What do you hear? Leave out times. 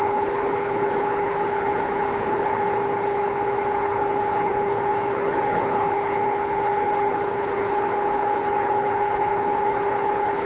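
A machine running steadily at constant speed: a loud hum with two steady tones that hold unchanged throughout.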